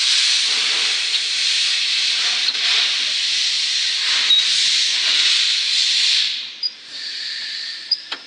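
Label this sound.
hiss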